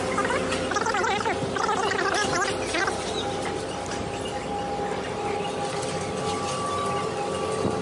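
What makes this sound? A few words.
voice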